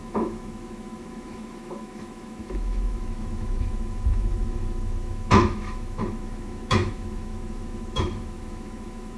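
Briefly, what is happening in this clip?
Kitchen handling noises: a handful of sharp knocks and clatters of cookware and utensils being moved.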